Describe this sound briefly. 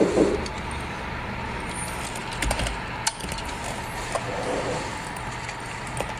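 Irregular small clicks and rattles of plastic parts as the central dashboard air vent of a BMW 5 Series F10 is worked apart with a small screwdriver and handled, over a faint steady hum.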